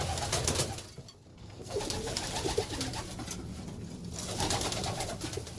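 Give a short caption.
A flock of Budapest pigeons cooing and beating their wings in a wooden loft.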